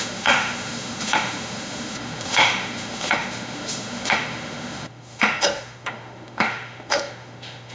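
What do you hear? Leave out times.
Kitchen knife slicing an onion on a wooden cutting board.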